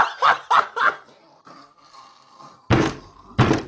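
A quick string of about five short yelp-like calls in the first second, then two loud heavy thuds about three seconds in, half a second apart.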